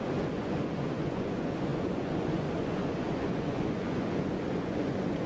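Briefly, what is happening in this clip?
Small mountain-stream waterfall pouring into a rocky plunge pool, with the stream rushing over rocks: a steady, loud, unbroken rush of water.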